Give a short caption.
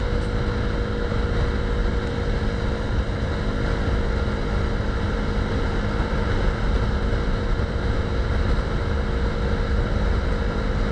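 KTM 390's single-cylinder engine running at a steady cruise.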